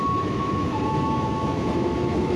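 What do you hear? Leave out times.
KRL Commuterline electric train pulling out of the station and running past, wheels and motors rumbling, with a slowly rising motor whine and high steady tones that step between a few pitches.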